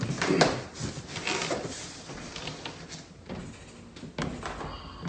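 Irregular footsteps on a wooden floor with light scuffs and knocks against a large cardboard shipping box.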